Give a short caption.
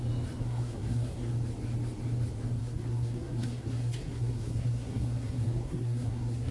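Steady low mechanical hum with a fast, even pulsing, as from a small electric motor running continuously.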